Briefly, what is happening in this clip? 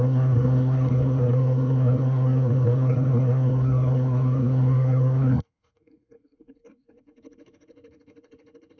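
Metal lathe running, its spindle turning a threaded steel shaft.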